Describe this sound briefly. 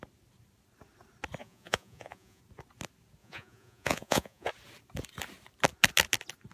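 Irregular bursts of sharp clicks and scratches from a capuchin monkey's hands handling a phone right against its microphone, in clusters with short quiet gaps between.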